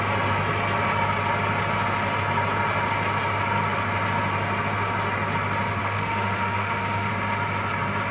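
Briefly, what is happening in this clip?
Tractor engine running steadily under load while pulling a Sonalika pneumatic seed planter, with the planter's blower adding a steady whine; the sound fades slightly as the rig moves away.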